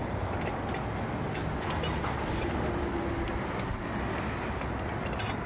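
A few faint clicks and taps of a hand working a metal wall-mounted outdoor water spigot and its brass hose coupling as the spigot is turned on, over a low steady background rumble.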